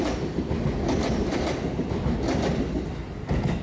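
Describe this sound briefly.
JR East electric commuter train pulling out of a station, its traction motors whining up in pitch as it accelerates. Its wheels clack over rail joints more and more often as it speeds past.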